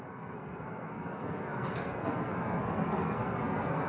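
Rushing, rumbling noise of a passing motor vehicle, growing gradually louder.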